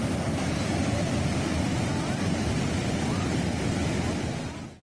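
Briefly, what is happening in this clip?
Water rushing through the open spillway gates of Katepurna Dam and churning in the river below: a steady, loud rush from a large flood release.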